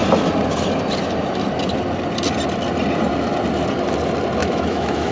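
Canadian National diesel locomotives, four units of EMD road switchers, running as they pull a freight train slowly past. It is a steady diesel drone.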